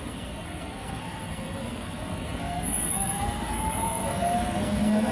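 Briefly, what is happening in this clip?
Korail Seoul Subway Line 1 electric train pulling away from the station, its traction motors whining in several tones that climb in pitch together as it gathers speed, over a low rolling rumble that grows louder.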